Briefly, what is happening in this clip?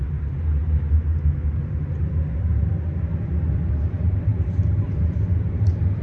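A steady low rumble throughout, with a few faint ticks.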